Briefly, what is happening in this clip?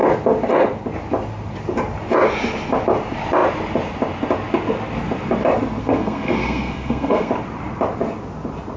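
Irregular light clicks and knocks of a hand tool working the screws that hold a Jeep Wrangler tail light, loosening them to take the light out, with a few sharper clicks now and then.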